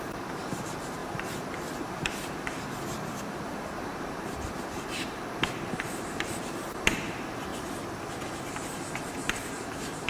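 Chalk writing on a chalkboard: soft scratching strokes with occasional sharp taps of the chalk on the board, the loudest a little past halfway, over a steady background hiss.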